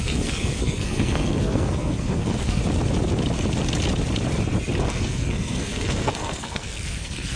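Wind buffeting the microphone while mountain bike tyres roll fast over a dirt trail, with scattered light clicks and rattles.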